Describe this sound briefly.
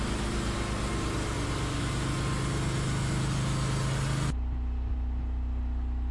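Wood-Mizer LT15 Wide portable band sawmill, its engine running steadily.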